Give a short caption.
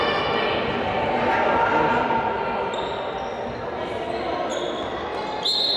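Handball bouncing on a sports-hall floor among players' calls and shouts.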